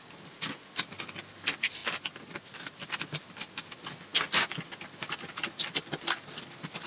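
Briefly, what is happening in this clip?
Lego bricks clicking and clattering as they are picked up and pressed onto a base: an irregular string of small, sharp plastic clicks.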